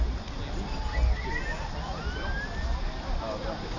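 Distant, unintelligible voices of players and spectators calling out across an open sports field, one call rising in pitch midway, with wind buffeting the microphone in low rumbles near the start and about a second in.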